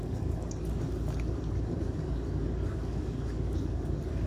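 Steady low rumbling noise, even throughout, with no distinct events.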